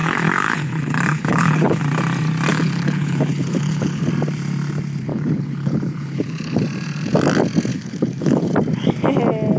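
Small ATV engines running steadily as the quads ride around, with wind flapping on the phone's microphone.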